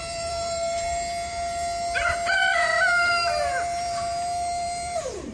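Electric hydraulic pump of a 6x10 Carry-On dump trailer running with a steady whine as it tips the bed holding a round bale, then winding down about five seconds in as it stops. A rooster crows once over it about two seconds in.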